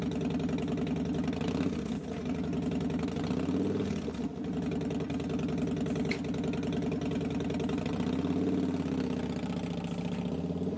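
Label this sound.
motorcycle engine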